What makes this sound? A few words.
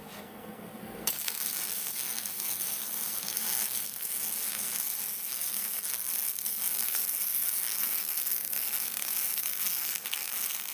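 welder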